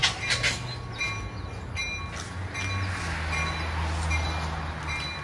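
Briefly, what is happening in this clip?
Train running past.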